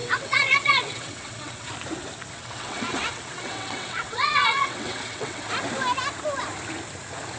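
Water splashing and sloshing as children wade and swim in a shallow muddy stream pool, over the steady sound of running water. Short high-pitched children's calls come about half a second in and again near the middle.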